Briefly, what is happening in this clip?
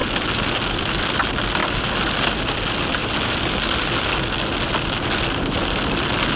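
Heavy rain pelting a moving car's windshield and roof, heard from inside the car, mixed with the hiss of tyres on the wet road.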